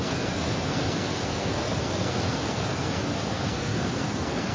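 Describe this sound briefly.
Mountain stream in flood rushing and churning white over boulders: a loud, steady rush of water.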